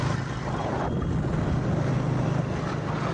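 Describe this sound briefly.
Steady engine hum with rushing wind and road noise, heard from a vehicle moving along a highway.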